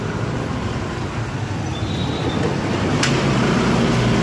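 Motorcycle and car traffic running through a road underpass: a low rumble that grows louder toward the end, with one sharp click about three seconds in.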